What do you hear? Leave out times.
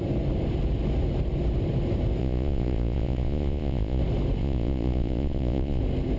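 2003 Corvette Z06's 5.7-litre LS6 V8 running hard at track speed, heard from inside the cabin.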